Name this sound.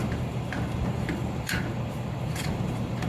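hex driver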